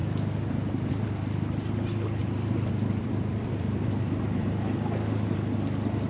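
Outboard motor of an inflatable dinghy running at a steady pace, a low even drone, with wind on the microphone.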